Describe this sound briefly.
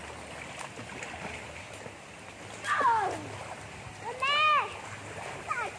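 Children in a swimming pool splashing, over a steady wash of water, with a child's high-pitched wordless shouts.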